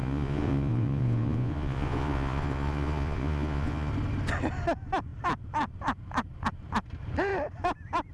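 Harley-Davidson Sportster 883's V-twin engine running steadily while riding at road speed. From about halfway, a rapid string of short chirps that rise and fall in pitch, about four a second, sits over the engine's lower rumble.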